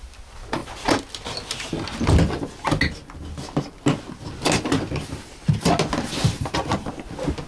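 An old hard suitcase being shut and handled on a bed. There is a deep thump about two and a half seconds in as the lid comes down, and a run of sharp clicks and knocks as the case is fastened and lifted.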